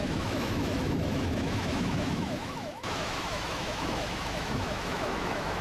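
Emergency vehicle siren in a fast yelp, sweeping up and down about two to three times a second, over a steady rushing noise of rain and wind on the car.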